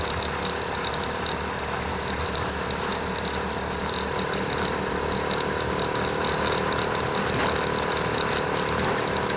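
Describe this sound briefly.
Rusi Chariot 175 motorcycle tricycle's engine running steadily under way.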